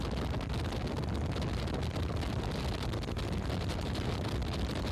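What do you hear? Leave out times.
Tohatsu 90 hp outboard motor running steadily at high speed, driving an aluminium jon boat, with wind buffeting the microphone and water rushing past the hull.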